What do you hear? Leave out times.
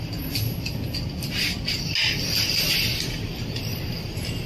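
A hand screwdriver scraping and clicking against a small metal wall bracket as its screw is driven in.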